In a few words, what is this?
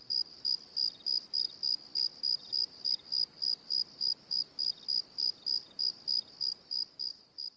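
cricket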